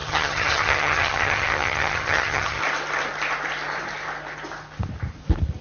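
Audience applauding, rising at once and fading out after about four and a half seconds, followed by a few low thumps near the end.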